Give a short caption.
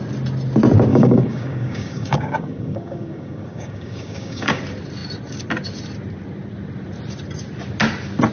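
Metal fuel sending unit parts being handled on a workbench.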